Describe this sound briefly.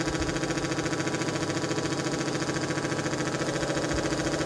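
Small portable air compressor running steadily with a fast, even pulsing beat as it fills its tank after being plugged in.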